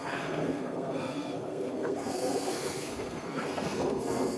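Steady wind and sea noise on an open fishing boat, with a short rushing hiss a little over two seconds in.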